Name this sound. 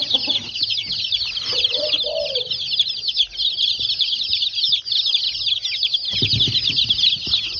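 chick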